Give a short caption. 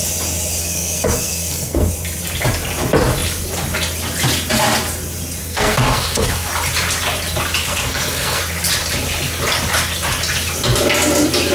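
Raw chicken being washed by hand in a bowl in a kitchen sink: water splashing and running from the tap at times.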